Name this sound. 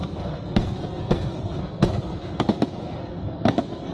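fireworks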